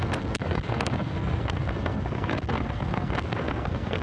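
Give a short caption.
Steady wind buffeting the microphone of a moving Honda NXR 150 motorcycle, with its single-cylinder engine running at cruising speed under the wind, and a few light clicks.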